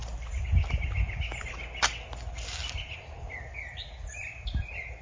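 Birds chirping, a string of short calls coming thicker in the second half, over a low rumble with a few soft thumps and one sharp click a little over one and a half seconds in.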